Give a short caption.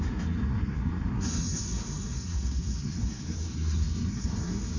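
Steady low rumble of a paint spray booth's ventilation.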